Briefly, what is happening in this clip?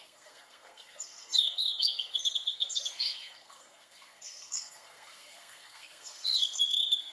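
Tledekan, a small flycatcher kept as a songbird, singing.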